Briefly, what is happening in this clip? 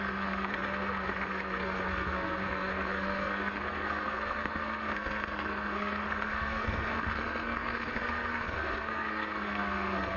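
Kawasaki ZX-6R (G2) sports bike's inline-four engine running hard on track.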